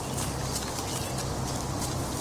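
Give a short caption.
Highland cattle grazing close by: a run of short, crisp tearing sounds as they crop the grass.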